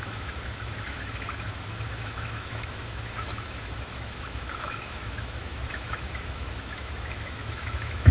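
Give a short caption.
Kayak being paddled slowly on calm water, heard as a steady muffled low rumble with faint drips and trickles.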